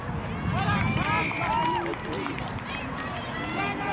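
Several high-pitched voices shouting short calls over one another during an Australian rules football match, loudest from about one to two seconds in, with a steady low rumble underneath.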